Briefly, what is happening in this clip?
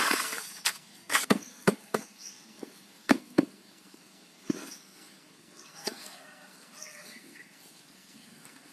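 Wooden tamping stick knocking into damp sand-cement mix packed in a wooden block mould.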